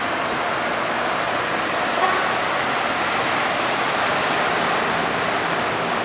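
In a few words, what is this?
vehicles in floodwater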